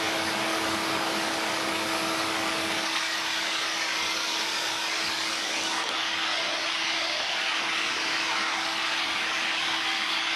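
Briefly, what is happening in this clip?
A scatter of clicks and knocks.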